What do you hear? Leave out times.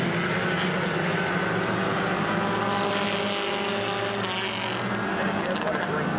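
A field of small four-cylinder Hornet-class dirt track cars racing together, several engines revving up and down at once as they go through the turns.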